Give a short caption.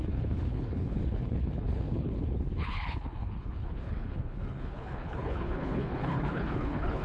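A car driven hard, heard from outside the driver's window: the engine revs up and down through acceleration and braking, over constant wind and tyre noise.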